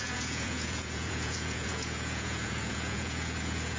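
A steady low mechanical hum, like a motor or engine running, with no change in pitch.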